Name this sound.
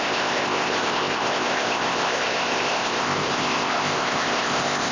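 stream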